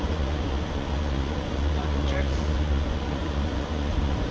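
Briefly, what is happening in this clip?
Steady, loud low rumble of airflow and engine noise inside an Airbus airliner's cockpit during the approach to landing.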